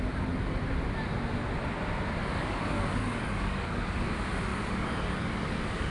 Roosevelt Road, Taipei - Soundwalk
walking out of the MR and the noise street, Sony PCM D50 + Soundman OKM II
1 July 2013, ~22:00